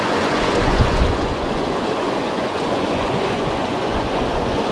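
Shallow, rocky creek rushing over stones in a riffle, a steady dense water noise. A brief low bump about a second in.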